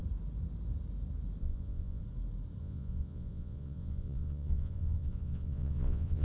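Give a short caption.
Steady low rumble of a moving car heard from inside the cabin.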